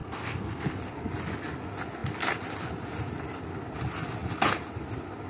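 Plastic packing wrap rustling and crinkling as it is handled inside a cardboard box, with sharper crackles about two and about four seconds in.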